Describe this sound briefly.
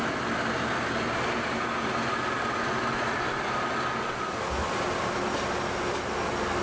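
Steady machine-shop noise: an enclosed industrial lathe machining crankshafts, with cutting coolant spraying inside its guard, over the constant hum of other machinery.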